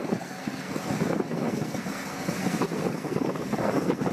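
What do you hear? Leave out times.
Forage harvesting machinery at work: a John Deere self-propelled forage harvester chopping maize alongside a tractor and trailer, giving a loud, continuous engine and chopper drone.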